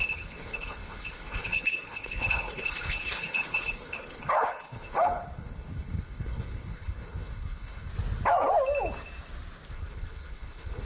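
Hunting dog barking three times: two sharp barks close together about halfway through, then a longer bark that wavers and falls a few seconds later.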